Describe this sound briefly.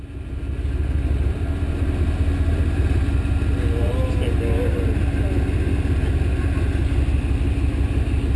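Rock-crawler buggy's engine running steadily.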